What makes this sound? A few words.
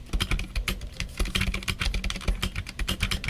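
mechanical keyboard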